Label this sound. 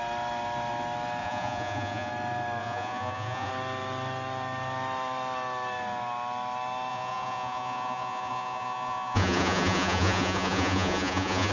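leaf blower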